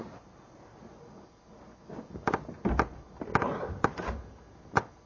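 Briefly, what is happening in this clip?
A run of sharp, irregular knocks and clicks.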